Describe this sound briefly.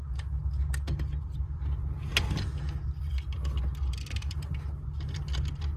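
Small clicks and rattles from a diecast toy Hummer being handled, its opening doors and hood snapping open and shut, over a steady low hum.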